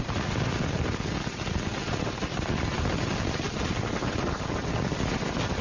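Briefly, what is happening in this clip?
Sonified solar wind: magnetic-field fluctuations from the Wind spacecraft's magnetometer, thousands of data samples played as audio.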